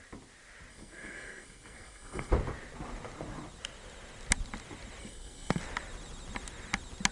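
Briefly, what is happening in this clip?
Close handling noise: scattered clicks and knocks.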